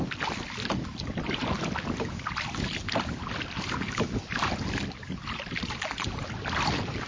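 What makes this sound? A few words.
canoe paddle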